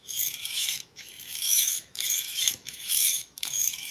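Hand-held spiral push drill (PCB hand drill) worked in the air: each press down the twisted shaft spins the chuck and bit with a short high-pitched whir, about five strokes at an even rhythm.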